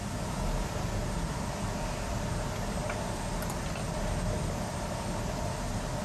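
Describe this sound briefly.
Steady machine-like rumble and whir, even throughout, with a few faint clicks.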